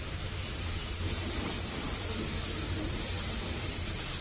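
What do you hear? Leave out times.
High-pressure water jet hosing down the mud-caked crawler track and metal panels of a rice combine harvester: a steady spraying hiss.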